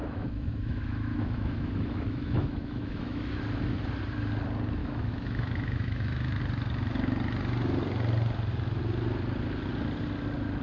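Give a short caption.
Dirt bike engine running at a fairly steady cruising speed, with a few short knocks and clatters over the rough trail.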